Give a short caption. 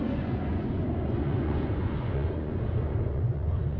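A pair of low-flying military jets passing overhead.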